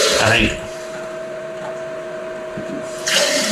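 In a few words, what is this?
water faucet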